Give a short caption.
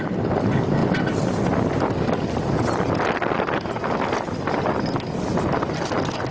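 Iceboat runners hissing and scraping over rough ice at speed, with many short crackles, under heavy wind buffeting the microphone.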